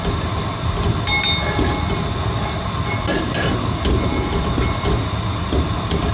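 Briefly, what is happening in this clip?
Julienned radish being stir-fried in a heavy black pot, wooden utensils stirring and knocking against the pot over a faint steady hiss.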